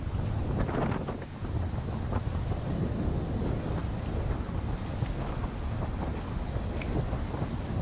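Wind buffeting the microphone: a loud, steady rumbling noise.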